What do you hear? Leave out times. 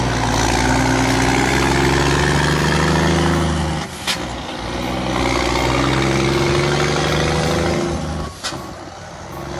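Straight-piped Scania truck's diesel engine pulling away under load, revving up through the gears with three gear changes, each shift marked by a short sharp crack from the exhaust.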